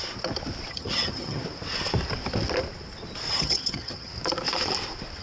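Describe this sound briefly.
Footsteps scrambling over rock and dry brush.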